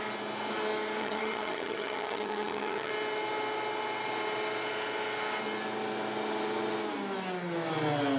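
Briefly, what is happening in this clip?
Table-mounted router running steadily while a rabbet is cut along the edge of a panel with a bearing-guided bit.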